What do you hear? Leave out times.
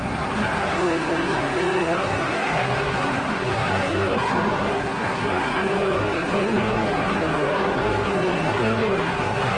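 Toyota 4WD pickup driving along a muddy dirt track, heard from the back of the truck: a steady engine note that rises and falls slowly under a constant rush of road and wind noise.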